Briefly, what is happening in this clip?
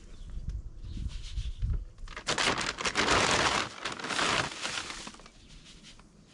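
Soybean meal being scooped and poured into buckets of milo grain: a dry, grainy rustling in three spells.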